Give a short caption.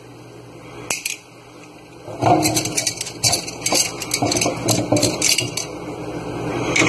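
Small round candy beads pouring from one glass tumbler into another, rattling against the glass, with clinks of glass on a stainless steel sink.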